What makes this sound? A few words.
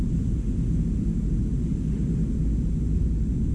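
rumble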